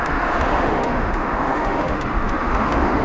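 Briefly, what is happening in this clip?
Wind buffeting the microphone during a road-bike ride, with a motor vehicle passing.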